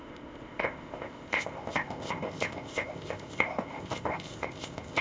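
Garlic cloves being crushed with a stone roller on a sil-batta grinding stone. The sound is a run of irregular sharp knocks and cracks, about two or three a second, starting about a second in.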